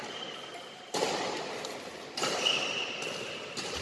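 Badminton play in an echoing sports hall: about three sharp racket strikes on the shuttlecock, roughly a second and a half apart, with brief high squeaks from shoes on the court floor.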